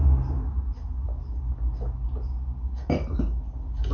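A man drinking beer from a glass: a few faint swallowing sounds, then a short, sharper mouth or breath sound about three seconds in as he finishes the sip.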